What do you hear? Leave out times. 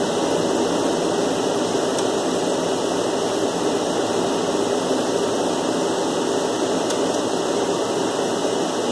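An air conditioner running: a steady rush of air with a low hum, unchanging in level.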